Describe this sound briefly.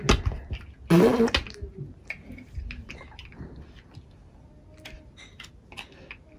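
Large plastic toy building blocks clicking and knocking as they are pressed together and handled, in scattered small clicks.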